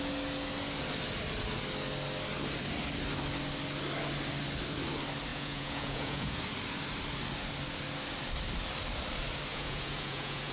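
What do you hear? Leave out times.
Kärcher K4 pressure washer running, its pump humming steadily while a snow foam lance sprays foam with a continuous hiss.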